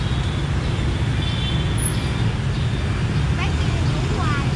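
Busy street traffic: a steady rumble of many motorbike engines running and passing close by, with scraps of voices over it.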